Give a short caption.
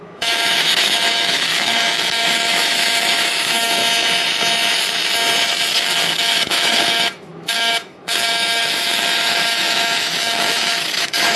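Arc of an aluminum stick electrode welding on AC (about 250 Hz AC frequency) from an Everlast Typhoon 230 inverter welder: a steady buzz over hiss.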